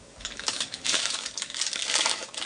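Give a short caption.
Foil wrappers of Bowman baseball card packs crinkling and tearing open by hand, in repeated bouts broken by short pauses.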